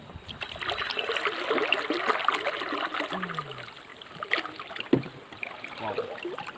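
Rustling and knocking of hands and clothing against the camera while a small wooden boat is tied up to mangrove roots, with a few sharper knocks and water lapping at the hull.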